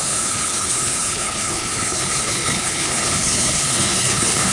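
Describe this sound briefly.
BR Thompson B1 4-6-0 steam locomotive No. 61306 "Mayflower" with its two-cylinder engine approaches and passes close by, with a steam hiss that grows louder as it nears.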